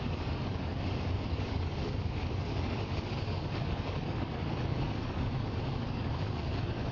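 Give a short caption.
Double-stack intermodal freight train's loaded well cars rolling past: a loud, steady rumble of steel wheels on rail with scattered clicks.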